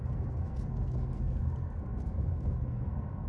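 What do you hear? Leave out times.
Car engine and road noise heard from inside the cabin while driving: a steady low hum whose pitch drops and comes back a few times as the speed changes along the winding road.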